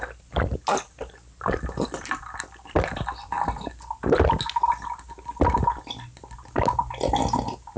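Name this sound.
drinking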